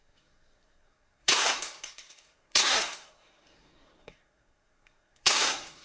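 Airsoft pistol firing three shots, each a sharp crack that dies away over about half a second, with the second shot about a second after the first and the third some three seconds later.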